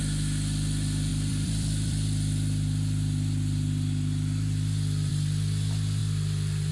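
Acura TSX idling steadily through a Yonaka catback exhaust and PLM header, shortly after a cold start. The engine note holds an even, unchanging pitch throughout.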